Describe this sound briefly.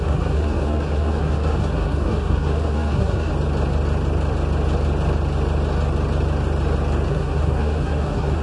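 City bus's diesel engine idling steadily, heard from inside the bus.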